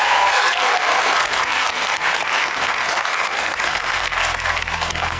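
Studio audience and box holders clapping, the applause dense at first and thinning toward the end.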